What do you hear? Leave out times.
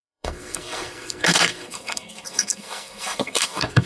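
Hand tools and small metal parts being handled at a lathe headstock: faint scraping and a few sharp metallic clicks.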